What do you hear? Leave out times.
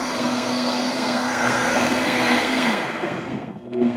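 Vitamix blender motor running on high, blending a full jar of carrots, pineapple, ginger and ice into juice.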